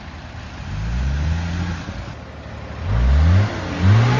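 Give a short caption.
Range Rover P38 engine revving: a short rise and fall in revs.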